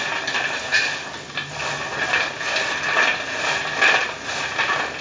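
Crisp fried namkeen pieces being tossed by hand in a wide metal platter to coat them with spice mix: the pieces clatter and rustle against the metal and each other in irregular strokes.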